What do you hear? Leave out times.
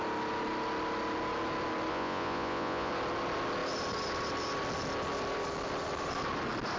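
Racing kart engine heard loud from onboard, running under load through a lap.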